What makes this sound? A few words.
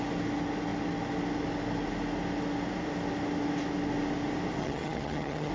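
tow truck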